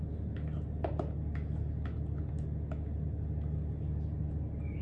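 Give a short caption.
Thick cake batter being poured from a bowl into a metal springform tin while a silicone spatula scrapes the bowl and tin, giving scattered light clicks and taps.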